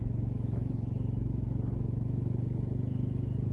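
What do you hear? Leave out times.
Motorcycle engine running steadily at low speed, a constant low drone.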